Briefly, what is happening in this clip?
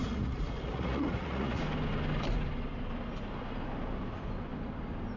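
Renault refuse truck's diesel engine idling with a steady low drone.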